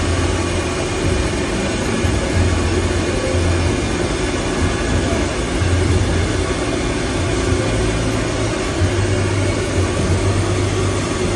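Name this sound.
factory machinery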